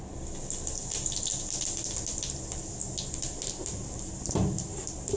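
Cumin seeds sizzling in hot oil in a metal kadhai, a steady hiss with a quick run of sharp crackling pops. One duller thump about four and a half seconds in.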